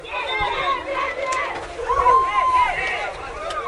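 Distant voices of players and onlookers calling out across an open football pitch, faint and scattered, with one drawn-out shout about two seconds in.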